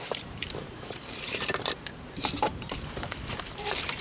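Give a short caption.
Dry twigs and sticks clicking and crackling as they are handled and pushed under a three-legged cast-iron pot to lay a cooking fire: scattered sharp clicks with a couple of brief rustling stretches.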